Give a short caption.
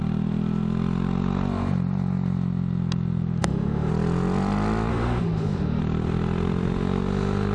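Honda Grom MSX125's single-cylinder 125cc engine running through a cheap aftermarket dual-outlet full exhaust while ridden slowly, its pitch rising and falling with throttle and gear changes.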